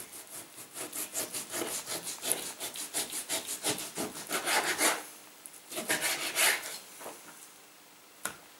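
A kitchen knife sawing back and forth through a slab of sirloin beef on a wooden chopping board. There is a quick run of strokes lasting about five seconds, then a shorter run, then a couple of sharp knocks near the end.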